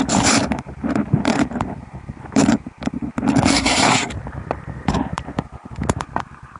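Irregular scrapes and rustles, with scattered sharp clicks, from a gloved hand handling a snook pressed against a fish-measuring board.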